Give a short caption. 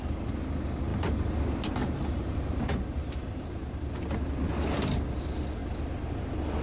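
Scania R tractor unit's engine idling steadily, heard from inside the cab as a low, even hum.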